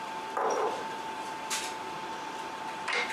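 A few short knocks and clinks of kitchen utensils against a bowl and the wooden table, about four spaced over a few seconds, one a sharp click. Under them runs a steady faint high hum.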